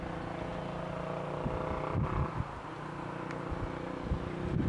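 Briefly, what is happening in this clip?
A 1939 Excelsior Manxman 350cc single-cylinder motorcycle running through a new hand-bent header and chrome silencer as it rides past.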